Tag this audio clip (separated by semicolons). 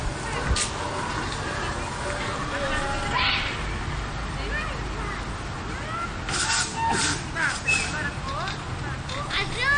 ambiance; atmosphere; kids; play; playground; playing